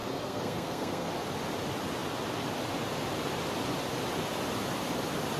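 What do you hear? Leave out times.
Water rushing through the open gates of a river barrage.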